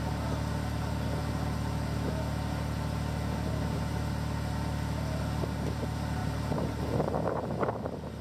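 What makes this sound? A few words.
ship horn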